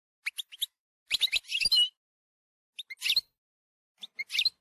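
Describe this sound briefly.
European goldfinch singing.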